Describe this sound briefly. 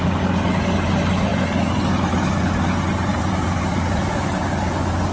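Kubota DC-108X combine harvester's diesel engine running with a steady low drone.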